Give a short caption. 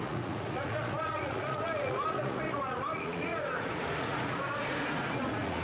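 IMCA Modified dirt-track race cars' V8 engines running hard around the oval, their pitch rising and falling as cars pass, with voices over them.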